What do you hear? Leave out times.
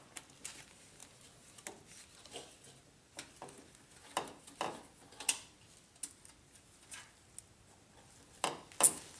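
Hands working plastic zip ties around an HID ballast and wiring harness: scattered clicks, taps and rubbing.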